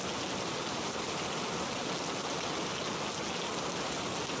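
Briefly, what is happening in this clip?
Heavy rain falling steadily.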